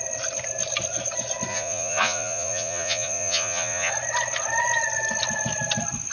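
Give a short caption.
Chickens calling briefly now and then over a steady hum and a steady high insect-like whine, with scattered clicks of crab shells being handled and eaten by hand.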